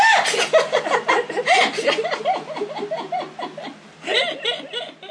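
A woman laughing in a long run of giggles. The laughter fades a little, flares again in a second burst about four and a half seconds in, and dies away at the end.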